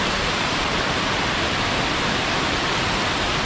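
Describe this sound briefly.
Waterfall pouring over boulders into a pool: a steady rushing of water.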